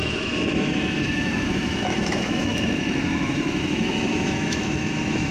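Boat engine running steadily, a constant low drone with a faint steady whine above it and a few light ticks.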